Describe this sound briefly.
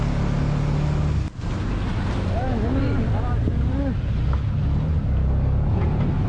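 Steady engine and road noise heard from inside a moving vehicle, with faint voices in the background.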